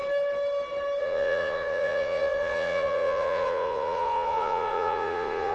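Hockey arena goal horn sounding one long, loud, steady note, then sliding down in pitch over its last few seconds.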